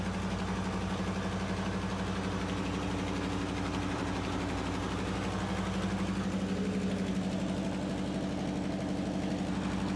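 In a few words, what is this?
truck engine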